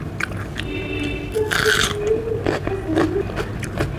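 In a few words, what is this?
chewing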